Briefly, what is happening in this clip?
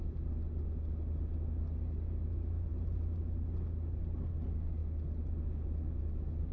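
Truck driving along a snow-covered road, heard from inside the cab: a steady low rumble of engine and tyres.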